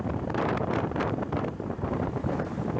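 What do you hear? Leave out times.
Wind buffeting the microphone of a camera on a moving motorcycle, a loud rushing roar that gusts unevenly, with road and engine noise blended underneath.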